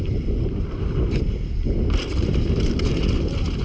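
Downhill mountain bike ridden fast over a dirt trail, heard from a bike- or helmet-mounted action camera: wind buffeting the microphone and tyres rumbling over dirt, with the bike rattling and a few sharp knocks.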